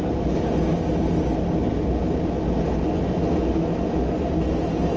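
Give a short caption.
Single Pratt & Whitney PT6A turboprop engine and propeller of a Pilatus PC-12 running steadily on the ground, heard from inside the cabin as a loud, even drone with a few steady tones.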